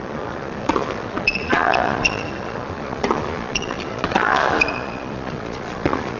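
Tennis rally: rackets striking the ball back and forth, a sharp hit about every second and a half, with short squeaks of shoes on the hard court between hits.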